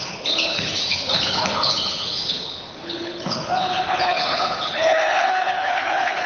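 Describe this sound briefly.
A basketball bouncing on a hardwood court during live play in a large, echoing sports hall, with voices heard throughout.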